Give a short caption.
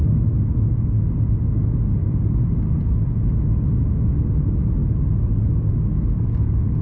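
Cabin noise of a Ryanair Boeing 737-800 landing, heard from a window seat: a loud, steady rumble of the engines and airflow.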